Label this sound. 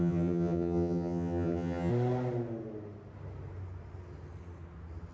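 car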